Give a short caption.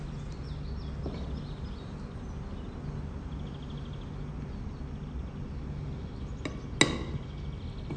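Crockery clinking and knocking on a table.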